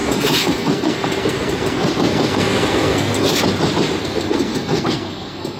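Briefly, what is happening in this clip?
Double-deck electric commuter train passing close alongside the platform, its wheels clattering over the rail joints in a steady run.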